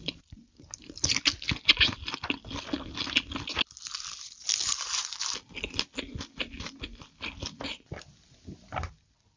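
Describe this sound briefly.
Close-miked mukbang eating sounds: a person chewing a mouthful of spicy food, full of small wet clicks and crunches.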